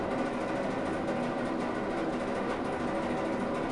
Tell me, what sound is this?
Sound effects > Objects / House appliances
Faulty Bathroom Fan
Recording of a faulty, rattling bathroom fan.
fan, bathroom, faulty, motor, rattle